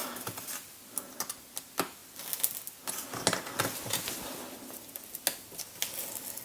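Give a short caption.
Scalpel blade cutting and scratching through thin foam packing sheet around a plastic part, with faint, irregular scratches, small clicks and rustling of the sheet.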